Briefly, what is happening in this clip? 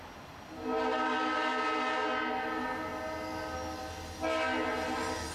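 Freight train passing a grade crossing. The diesel locomotive's horn sounds four blasts, the last three long, short and long, as in the standard crossing signal. After the horn stops, the train runs by with steady rail noise and high-pitched wheel squeal.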